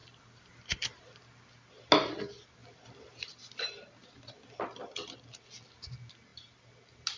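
Wire whisk clicking and scraping against a mixing bowl in scattered strokes as batter is mixed by hand. The loudest is a short scrape about two seconds in.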